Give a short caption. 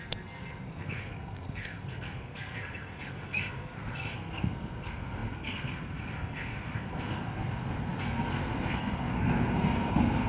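Train running out of sight.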